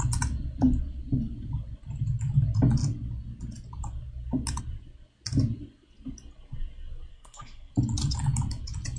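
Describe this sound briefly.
Computer keyboard typing: irregular runs of keystroke clicks broken by short pauses.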